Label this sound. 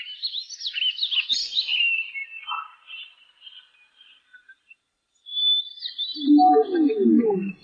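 bird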